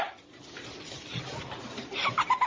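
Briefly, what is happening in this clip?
A dog barking and yipping several times.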